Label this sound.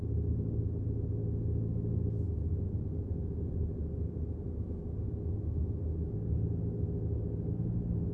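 turn signal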